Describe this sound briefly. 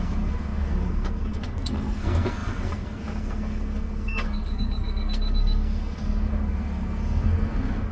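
Dennis Elite refuse truck's diesel engine running steadily while driving, heard from inside the cab, with a few knocks and rattles.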